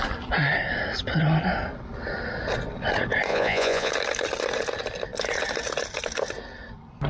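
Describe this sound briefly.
Close handling noises: rustling and scraping of clothes and gear and footsteps on grass, with a person breathing.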